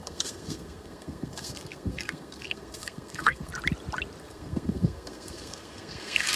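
River water splashing and dripping in short scattered bursts, with a few knocks, then a louder rush of splashing near the end.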